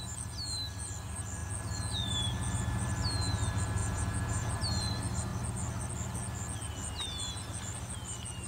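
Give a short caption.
Outdoor ambience: small birds chirping with many short, falling calls over a steady, pulsing high insect trill.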